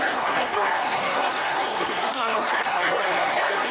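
Several people talking at once in the background, an indistinct chatter of overlapping voices with steady street noise beneath.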